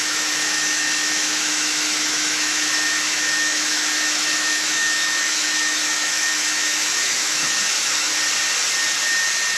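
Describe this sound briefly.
Handheld corded electric ULV cold fogger running steadily, its blower motor whining as it sprays disinfectant mist.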